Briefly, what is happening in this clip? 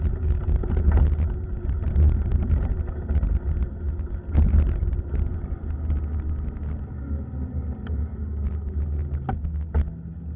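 Wind rumbling on the microphone of a bicycle-mounted camera at riding speed, with road noise and frequent short knocks and rattles from bumps in the pavement.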